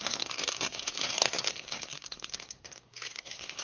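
Plastic crinkling as small clear bags of diamond painting resin drills are handled, a dense crackle with a brief pause about three seconds in.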